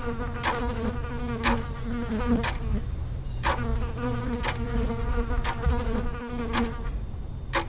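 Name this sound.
ticking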